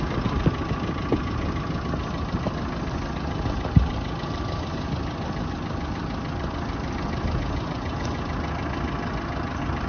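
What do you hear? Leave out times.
Suzuki Jimny driving slowly over a snow-covered track, heard close to its front wheel: the engine running, with the tyres rolling through snow and scattered sharp clicks and knocks.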